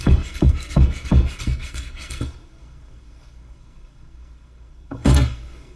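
Chef's knife chopping green onion on a plastic cutting board: a steady run of knocks, about three a second, that stops about two and a half seconds in. Near the end comes a single sharp knock.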